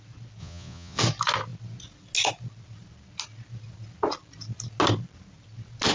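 Spring-loaded desoldering pump (solder sucker) snapping and being re-cocked while solder is sucked off the IGBT's terminals: about six sharp clicks, roughly one a second.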